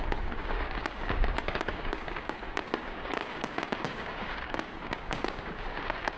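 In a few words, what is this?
fireworks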